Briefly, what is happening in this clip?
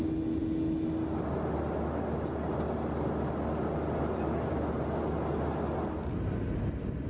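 Steady engine and airflow noise inside the cabin of a Boeing 737-400 in flight, from a seat beside its CFM56-3 turbofan.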